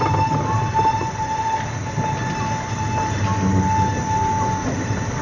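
Small-gauge tourist train coaches rolling past with a low rumble. A steady single high tone runs over it and stops about four and a half seconds in.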